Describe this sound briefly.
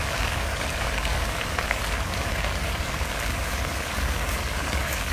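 Snails and chopped chilli simmering in a pan over a wood fire: a steady fizzing sizzle of bubbling liquid with fine crackles.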